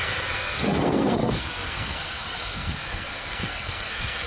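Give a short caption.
Boeing 737-900ER's CFM56-7B turbofans running at taxi power with a steady distant whine as the jet lines up on the runway for takeoff.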